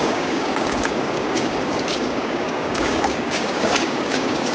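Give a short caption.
The North Fork of the Virgin River running through a narrow sandstone canyon: a steady wash of shallow flowing water. Frequent short, sharp splashes and knocks sound close by at irregular moments.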